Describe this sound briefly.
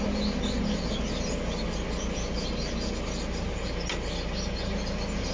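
Light handling noises of a slackened engine timing belt being worked by hand at the tensioner and sprockets.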